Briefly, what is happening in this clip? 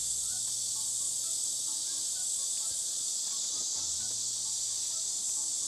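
Dense, steady chorus of insects.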